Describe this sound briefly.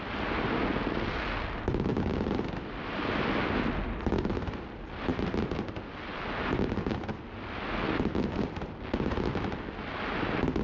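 Fireworks display going off in quick succession.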